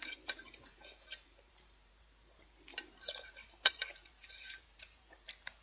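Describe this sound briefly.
Knife and fork clicking and scraping on a plate as food is cut, in two clusters of short sharp clicks.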